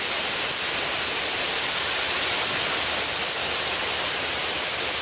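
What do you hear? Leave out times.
Heavy rain pouring down steadily over trees, an even hiss.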